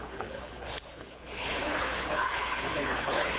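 Crowd of spectators in a large indoor hall, many voices talking and calling at once, swelling louder about one and a half seconds in. A single sharp knock sounds about half a second in.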